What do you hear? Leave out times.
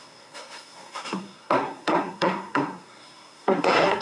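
Sharp knocks of metal parts on a homemade lathe being handled while its alignment is checked: a single knock.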